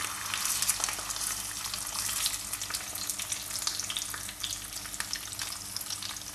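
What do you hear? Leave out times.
Marinated karimeen (pearl spot fish) sizzling and crackling in hot coconut oil with curry leaves in a cast-iron skillet as the fish are laid into the pan one by one.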